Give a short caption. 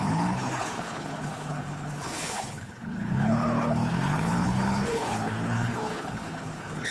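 Yamaha golf cart engine revving up in three surges under load as the cart tries to climb onto a trailer, with a sharp rattle just before the last surge.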